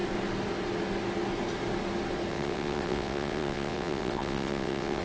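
Steady machine hum over an even hiss, holding a few constant low pitches, with one faint click about four and a half seconds in.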